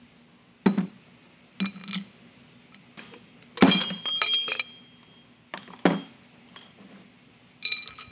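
Bridgeport mill spindle's steel shaft being jounced: struck end-first against a hard surface to knock a bearing off it, giving sharp, ringing metal knocks. About seven irregular knocks, the loudest about three and a half seconds in.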